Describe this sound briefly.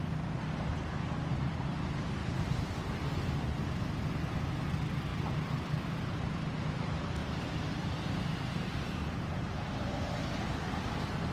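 Steady low rumble of road traffic mixed with the distant jet noise of a Boeing 737-800 airliner passing high overhead.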